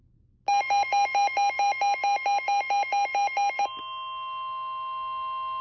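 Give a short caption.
Midland weather radio sounding its alert for a severe thunderstorm warning.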